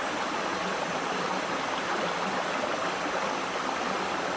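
Steady rushing of running water from a forest stream, an even hiss with no distinct events.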